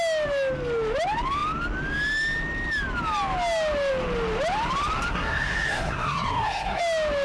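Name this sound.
siren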